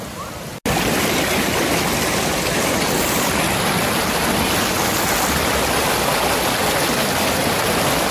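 Fast-flowing shallow river stream rushing over rocks, a steady dense water noise. About half a second in it cuts abruptly to a louder, closer rush of water.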